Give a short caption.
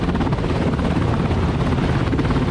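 H-60 Seahawk-type navy helicopter hovering low over a ship's flight deck: steady rotor and turbine noise.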